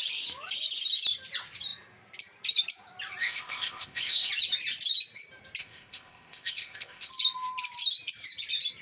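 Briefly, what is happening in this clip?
Caged albino lovebirds chattering.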